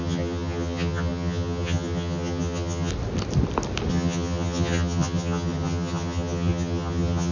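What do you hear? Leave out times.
Ragdoll kitten eating very soft mousse-pâté wet cat food from a bowl: faint, irregular little smacking and licking clicks.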